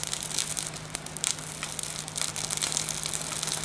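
Wood fire burning under an open grill grate, crackling and hissing with many small quick pops.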